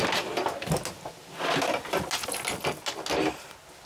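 Irregular knocks, clunks and scrapes of tack-room equipment being moved and put away in a small room, with no speech.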